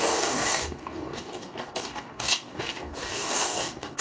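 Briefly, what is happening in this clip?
A person slurping instant ramen noodles close to a microphone.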